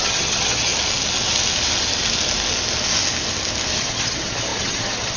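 Coriander-masala fish fillets sizzling steadily in an oiled grill pan on the residual heat of a hob that has just been switched off.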